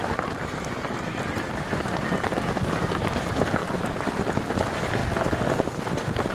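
Footfalls of a large pack of cross-country runners passing on grass: a dense, steady patter of many feet.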